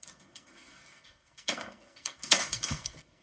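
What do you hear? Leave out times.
Wire dog exercise pen rattling and clanking as a puppy climbs over its top panel.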